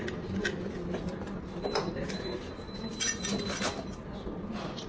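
Light clicks and small clatters of a cable, its connector and small parts being handled on a workbench, a cluster of them about three seconds in, over a faint steady hum.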